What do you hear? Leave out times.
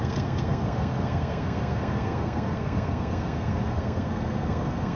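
Steady low rumble of a car engine running, heard from inside the car's cabin.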